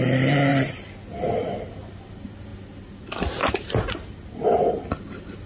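A man snoring in his sleep: one longer snore at the start, then fainter breaths a few seconds apart, with a few light clicks around the middle.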